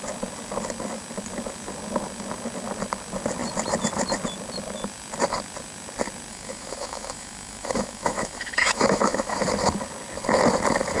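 A great tit shifting and scratching about in its nest lining inside the nest box, with soft rustles, scrapes and small clicks over a steady background hiss. The scraping is loudest from about eight and a half seconds in.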